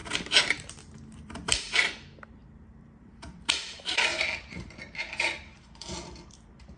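Chef's knife chopping onion and then cherry tomatoes on a glass cutting board: sharp knocks of the blade striking the board, coming irregularly in quick runs of a few strokes.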